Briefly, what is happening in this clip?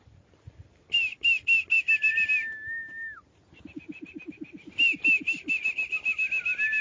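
A person whistling over and over: long level notes alternating with higher, fast-warbling trills, with a few short pauses.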